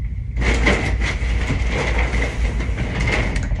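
Rustling and handling noise of haul items being rummaged through and picked up, starting about half a second in as a continuous crackly rustle.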